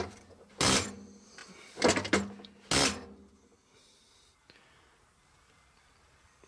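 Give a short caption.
A diesel injector nozzle popping on a hand-lever nozzle tester.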